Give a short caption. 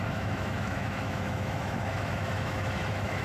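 Tracked rice combine harvester running steadily as it works through the crop: a constant machine drone with a steady whine over it.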